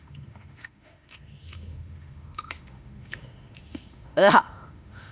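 A person chewing the soft flesh of nipa palm fruit: many small wet mouth clicks and smacks. Twice in the second half, a short burst of voice breaks in, louder than the chewing.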